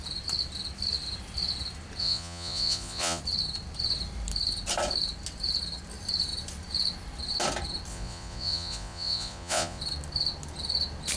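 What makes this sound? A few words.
cricket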